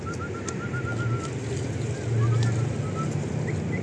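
A whistled, warbling trill: a quick run of short, even notes, then a second wavering phrase, and a higher note near the end, over a steady low hum.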